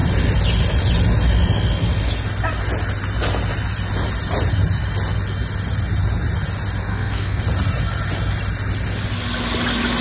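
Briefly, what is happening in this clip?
Steady high-pitched insect chorus from summer insects, over a low steady hum.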